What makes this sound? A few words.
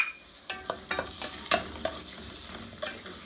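frying pan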